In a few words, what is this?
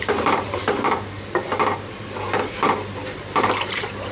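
sizzling and stirring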